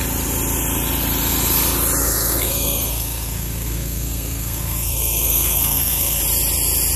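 An engine running steadily at idle, a low drone with an even, fast pulse, under a steady high hiss.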